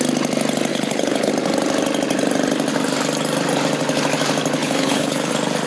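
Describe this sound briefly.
Small gasoline engine of a Maytag washing machine running steadily, driving the agitator through its belt, with water churning in the tub.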